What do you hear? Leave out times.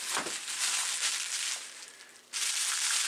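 Plastic bubble wrap crinkling and crackling as it is handled and unwrapped by hand.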